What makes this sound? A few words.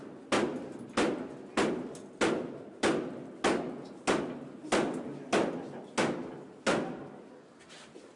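door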